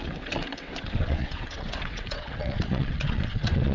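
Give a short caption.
Mountain bike descending a rocky trail, the bike rattling and clattering over stones with many sharp clicks.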